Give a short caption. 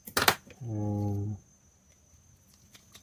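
Small metal handling sounds of a spinning reel being reassembled.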